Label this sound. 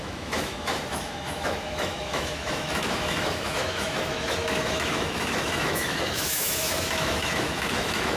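subway train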